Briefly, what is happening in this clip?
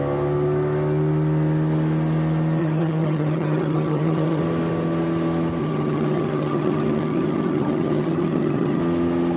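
Speedboat engine running at high revs.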